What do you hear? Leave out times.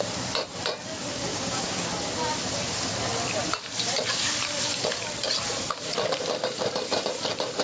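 Fried rice sizzling in a hot wok as it is stir-fried, a metal spatula scraping and knocking against the pan.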